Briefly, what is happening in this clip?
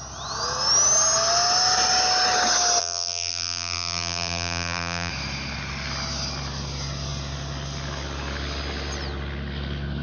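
E-flite Habu SS's 70 mm electric ducted fan on a 6S battery spooling up.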